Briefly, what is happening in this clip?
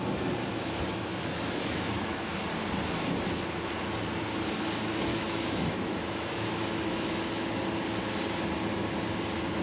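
Kevlacat 2400 power catamaran running at speed: a steady engine drone under the rush of wind and water along the hull.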